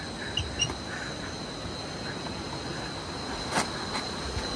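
A few light clicks from the pins of a giant pin-art wall as a person presses into it, over a steady high-pitched drone in the background.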